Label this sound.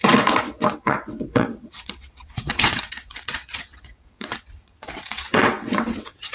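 playing cards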